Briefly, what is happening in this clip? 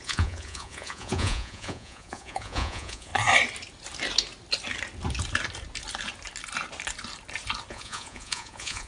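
English bull terrier licking, biting and chewing at a piece of raw beef steak held in a hand: a run of irregular mouth clicks and smacks.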